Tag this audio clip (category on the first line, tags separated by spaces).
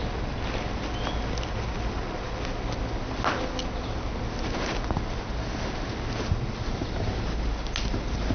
Sound effects > Human sounds and actions
atmophere recording field